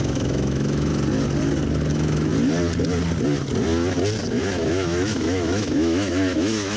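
Enduro motorcycle engine running steadily, then revving up and down repeatedly from about two and a half seconds in.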